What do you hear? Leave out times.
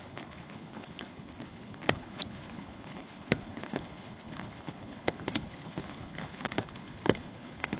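Light rain falling steadily.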